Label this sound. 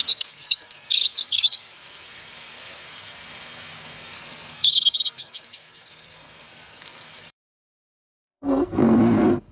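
robin; rhinoceros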